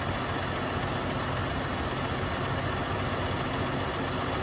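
2018 Dodge Durango's 3.6L V6 engine idling steadily with the AC on, while the electric radiator cooling fan stays silent. The fan is not running although the computer is sending it a signal, which the owner takes for a failed cooling fan, the cause of the engine overheating at idle.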